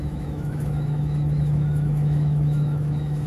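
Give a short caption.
Steady low hum of laundromat machines running.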